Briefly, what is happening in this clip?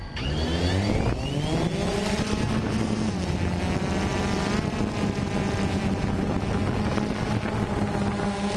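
DJI Phantom 2 quadcopter's four electric motors and propellers, heard close from the aircraft itself.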